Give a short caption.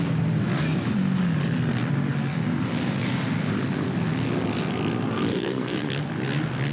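Several 450-class motocross bikes racing on a dirt track, their engines rising and falling in pitch as the riders work the throttle.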